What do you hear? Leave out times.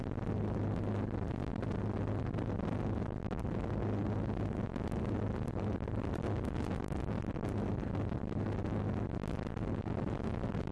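Heavy wind rush on the microphone over the steady drone of a Yamaha R15's single-cylinder engine cruising at highway speed.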